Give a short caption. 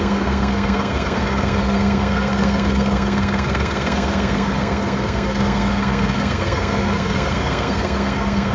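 Helicopter running with a steady, unbroken drone.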